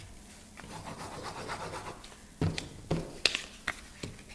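Hands gluing cardstock squares onto paper: a scratchy rubbing on the paper for about a second and a half, then a handful of sharp light taps and knocks.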